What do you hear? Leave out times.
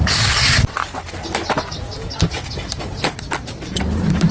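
Handheld power tool running in long, loud runs with a steady whine.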